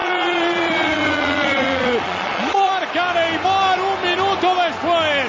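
A Spanish football commentator's long drawn-out goal cry, one held note sliding down in pitch and breaking off about one and a half seconds in. About two and a half seconds in it gives way to rapid spoken commentary.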